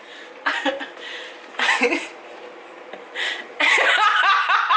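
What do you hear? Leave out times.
A woman laughing hard in two long fits of rapid bursts.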